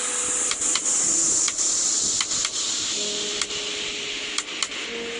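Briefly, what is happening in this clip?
A steady hiss with scattered light clicks and taps from a glue bottle and small cut paper pieces being handled on a tabletop.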